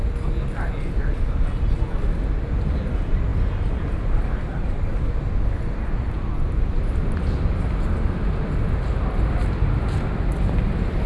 Siping St., Taipei City - soundwalk
Walking on the street, Traffic Sound, Through different shops and homes, Walking in the direction of the East
Please turn up the volume
Binaural recordings, Zoom H4n+ Soundman OKM II